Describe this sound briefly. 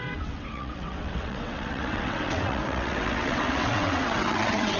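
Car tyres screeching and the engine revving as a car slides sideways.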